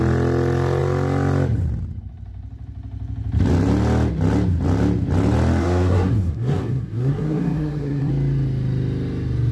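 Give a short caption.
Aprilia SRV850 maxi-scooter's 839 cc V-twin, fitted with an aftermarket Arrow exhaust, idling and revved over and over, each blip rising and falling in pitch.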